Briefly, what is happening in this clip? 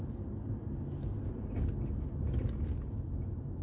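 Steady low rumble of a car driving, heard from inside the cabin: road and engine noise, with a few faint clicks.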